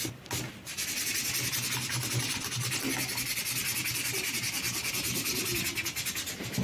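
Felt-tip marker scratching on sketchbook paper in fast back-and-forth colouring strokes, a few single strokes at first and then a steady run of quick strokes from about half a second in.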